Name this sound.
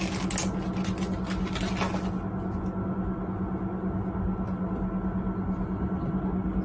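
seed packet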